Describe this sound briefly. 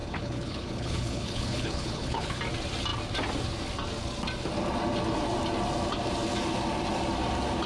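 Egg and rice frying in a carbon-steel wok over a high-flame gas burner: a steady loud sizzle.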